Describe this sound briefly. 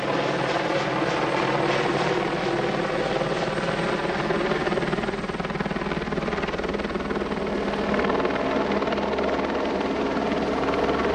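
A steady, loud engine drone made of several pitched tones that drift slowly up and down in pitch.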